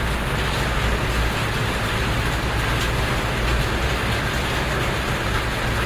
Morning at the station entrance, Binaural recordings, Zoom H4n+ Soundman OKM II
Yilan County, Taiwan, 7 November 2013